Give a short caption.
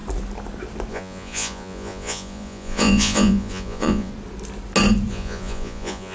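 Close-miked eating sounds: chewing with wet mouth clicks, and fingers squishing and mixing rice with curry.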